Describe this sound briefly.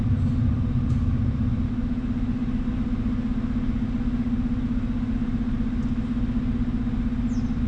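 Scania bus engine idling steadily with the bus at a standstill.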